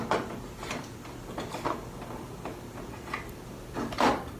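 Scattered light clicks and ticks from handling parts inside an open HP Designjet plotter, with one sharper click a little past four seconds in.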